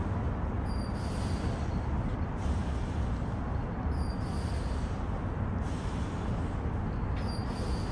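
Steady rumbling wash of city traffic, with faint high chirps every few seconds.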